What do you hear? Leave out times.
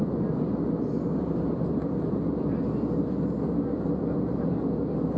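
Steady engine and airflow noise inside a jet airliner's passenger cabin at cruise, an even, low rushing drone.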